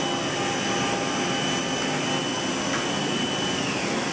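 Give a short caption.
Steady whir and hum of a powered-up Mazak Integrex-200IV ST CNC turning center standing idle.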